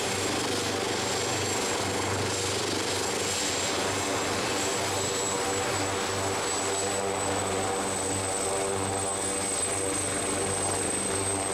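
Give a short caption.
Leonardo AW139 helicopter running at high power through lift-off: twin turboshaft engines and five-bladed main rotor.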